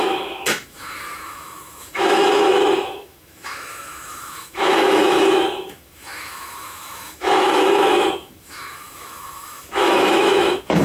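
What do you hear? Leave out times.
Lung-powered breaths blown into a clear 24-inch latex balloon.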